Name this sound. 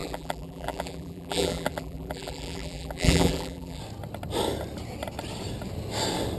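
breathing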